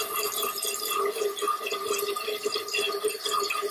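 Toilet tank refilling through a newly installed American Standard float cup fill valve: water running and trickling into the tank, with a steady tone under it.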